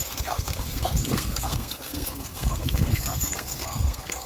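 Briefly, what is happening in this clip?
Dogs moving about close by on a walk, with irregular scuffing steps and small clicks and knocks.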